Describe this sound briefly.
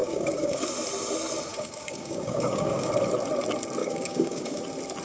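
Underwater recording of a scuba diver's regulator: bubbling, gushing exhaust in uneven surges.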